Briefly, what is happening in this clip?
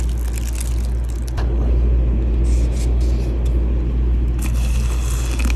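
Water being poured onto ground coffee in a single-use paper drip filter over a paper cup, trickling and dripping as the coffee brews. A steady low hum runs underneath, with a couple of light clicks.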